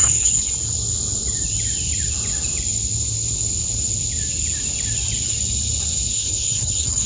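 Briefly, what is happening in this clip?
Steady high-pitched insect chorus.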